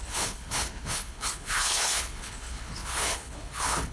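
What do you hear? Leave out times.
Paintbrush strokes working a gritty stone-fleck coating onto a laminate countertop: a run of quick, faint brushing rasps.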